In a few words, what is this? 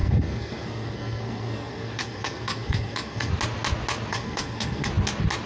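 fingernail tapping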